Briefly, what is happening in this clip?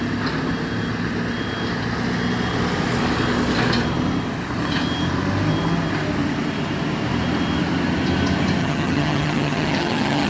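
Diesel engines of road-works machinery and passing traffic, the engine note rising and falling as they rev and work, with a few short knocks.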